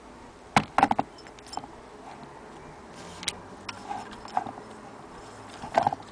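Willcox & Gibbs hand-crank sewing machine being turned by its handwheel, the mechanism giving an uneven run of sharp clicks and ticks, loudest about half a second in and again near the end.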